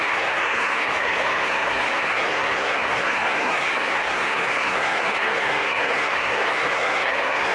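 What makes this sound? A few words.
applause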